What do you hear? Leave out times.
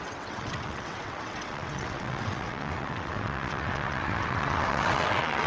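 Cars passing on the road alongside, the hiss of their tyres swelling and fading several times, with quieter stretches in between.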